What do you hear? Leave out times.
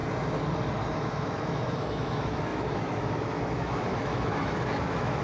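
Steady city street traffic noise.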